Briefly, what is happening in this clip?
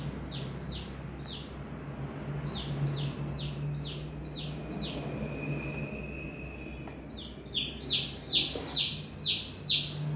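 Chicks peeping.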